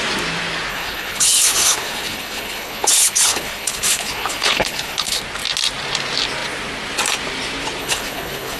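A cordless drill-driver runs briefly about a second in, driving a hinge screw into the door panel, followed by a scatter of sharp clicks and knocks as tools are handled and set down on the board.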